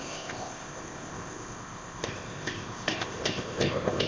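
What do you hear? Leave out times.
Irregular knocks and clicks in clusters.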